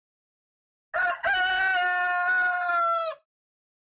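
A rooster crowing once, about a second in: a short first note, then one long held note that sags slightly in pitch before it stops.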